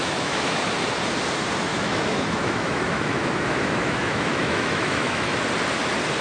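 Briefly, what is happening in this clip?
Steady, loud rushing of ocean surf, an even wash of breaking-wave noise with no distinct individual waves standing out.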